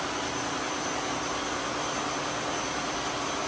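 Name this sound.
diesel generator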